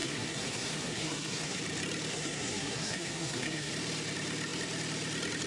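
Petrol engine converted to run on diesel fuel, with raised compression and a diesel injection pump, turning over on the starter and firing steadily while a heat gun warms its intake. It only keeps running with the heat gun's help.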